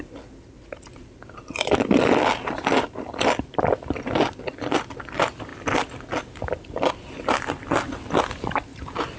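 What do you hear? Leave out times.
Close-miked eating of pani puri: crisp puri shells crunching under the teeth, with steady chewing in between.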